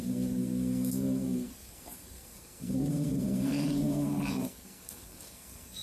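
Domestic cat growling low over a snake it has caught, two long growls of about two seconds each with a short pause between: a possessive growl guarding its prey.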